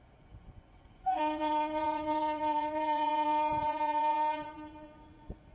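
Horn of an approaching Indian Railways WAG-7 electric locomotive. It starts about a second in with a few short blasts and runs straight into one long held blast, a bit over three seconds of horn in all.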